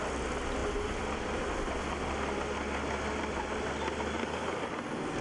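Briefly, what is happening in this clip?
Shantui crawler bulldozer's diesel engine running under load as the blade pushes a heap of loose soil, with a steady dense mechanical din.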